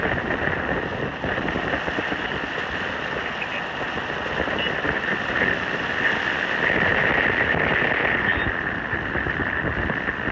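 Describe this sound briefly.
Strong wind buffeting the microphone: a loud, steady rushing roar with no breaks.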